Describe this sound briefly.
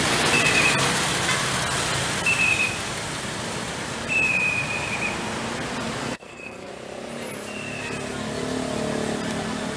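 Street traffic: motorcycle and car engines and tyre noise passing close by.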